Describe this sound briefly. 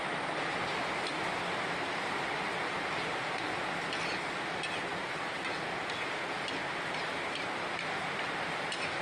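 Noodle soup boiling hard in a wok.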